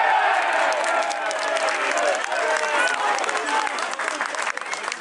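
A small football crowd cheering and shouting as a goal goes in, starting suddenly, with scattered hand-clapping that carries on through the celebration.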